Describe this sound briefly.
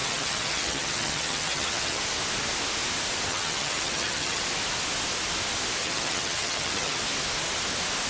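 Loud, steady static hiss like white noise, unchanging throughout, with no voice to be heard.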